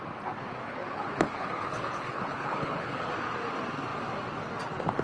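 Busy street ambience: a steady background noise of people and traffic, with a single sharp click about one and a half seconds in.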